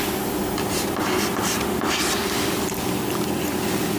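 Chalk writing on a chalkboard: short scratchy strokes with a few sharp taps as the chalk meets the board.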